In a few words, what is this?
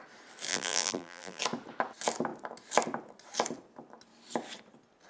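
frying food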